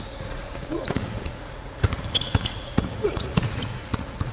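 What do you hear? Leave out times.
A basketball dribbled on a hardwood gym floor in a large hall, with irregular bounces. Short high squeaks of sneakers come from players cutting and sliding.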